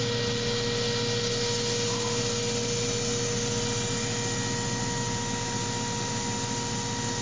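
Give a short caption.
ASNU fuel-injector test bench running six Bosch 0280158116 injectors on a spray test: a steady mechanical hum and buzz from the bench's pump and pulsing injectors, with a hiss of atomised test fluid.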